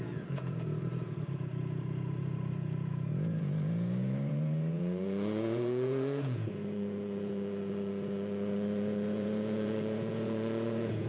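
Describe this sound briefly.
Triumph Street Triple 765 RS inline three-cylinder engine through a Scorpion Serket aftermarket exhaust, ridden on the road.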